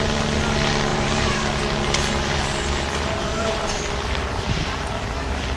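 A steady engine drone with a low hum held at several fixed pitches, starting abruptly just after the start and running on unchanged.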